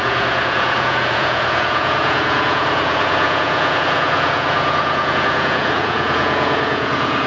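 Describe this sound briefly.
Steady drone of running ship's engine-room machinery.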